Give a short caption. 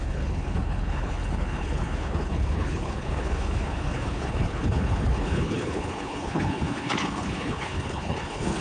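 Wind rushing over the microphone with water washing in the shallows, a steady rumbling hiss.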